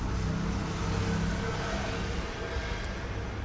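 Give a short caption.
Street traffic ambience.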